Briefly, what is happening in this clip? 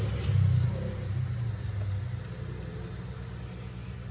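Blower of a hot-air rework gun running with a steady whine that steps down in pitch several times as the airflow is turned down.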